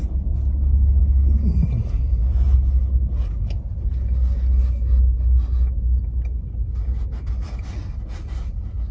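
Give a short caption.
A person chewing a tortilla wrap, with small wet mouth clicks and smacks and light rustling, over a low steady rumble in a car cabin.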